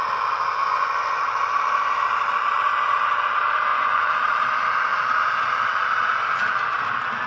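H0-scale model train, an ÖBB class 2043 diesel locomotive hauling freight wagons, running past with a steady whirring of motor and wheels on the track, a little louder as it passes closest. Light clicks start near the end.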